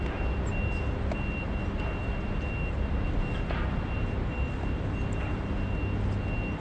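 A steady low engine-like drone, with a faint high tone pulsing on and off above it.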